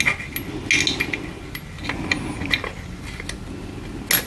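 Light metallic clicks and clinks of a scriber and pliers against a steel washer and bolt as the washer is worked into place, with two louder clinks about half a second in and near the end.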